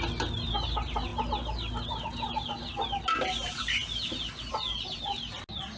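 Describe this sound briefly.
Metal spatula scraping and scooping around a steel wok as scrambled egg and vegetables are cleared onto a plate, with sharp clanks of the spatula against the pan.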